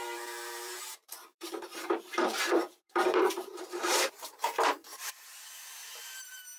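DeWalt cordless jigsaw cutting plywood, a steady buzz that stops about half a second in. Then loud irregular scraping and knocking of plywood pieces as the cut-out piece is pulled free of the offcut. A faint steady high whine sets in near the end.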